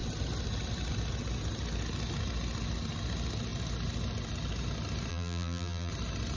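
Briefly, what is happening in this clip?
Biplane's piston engine running steadily and loud.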